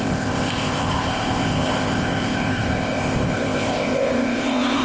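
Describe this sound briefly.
Eberspächer Hydronic L-II 30 kW bus heater running on test.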